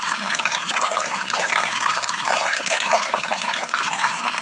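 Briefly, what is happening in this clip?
Shallow forest stream flowing over a stony bed: a steady trickle with many small splashes, unchanging throughout.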